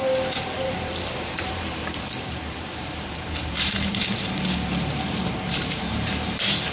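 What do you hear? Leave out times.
A spoon spreading and patting a moist minced beef-and-vegetable filling over a crepe layer, with soft squishing, crinkling of the plastic lining, and a few light clicks of the spoon.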